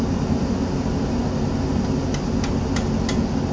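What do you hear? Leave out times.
Hyundai excavator's diesel engine running steadily.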